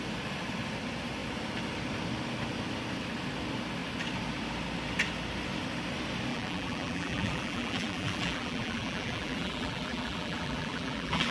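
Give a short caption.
JCB 3DX backhoe loader's diesel engine running steadily under work, with scattered sharp knocks and clanks of concrete rubble and steel.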